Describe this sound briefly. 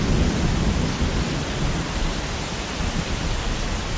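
Thunderstorm.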